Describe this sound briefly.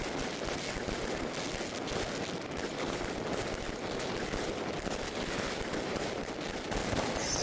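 Aerial fireworks going off in a rapid, unbroken barrage, bangs and crackle packed close together throughout.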